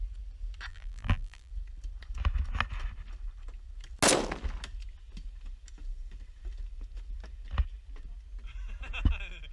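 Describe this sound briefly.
Scattered sharp clicks and knocks.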